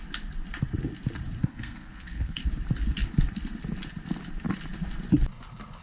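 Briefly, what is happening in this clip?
Underwater sound through a diving camera.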